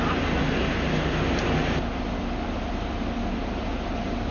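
Steady low rumble of wind buffeting the microphone, with the higher hiss dropping away about two seconds in.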